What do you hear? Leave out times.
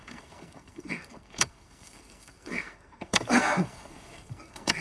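A crow cawing in a quick series of calls.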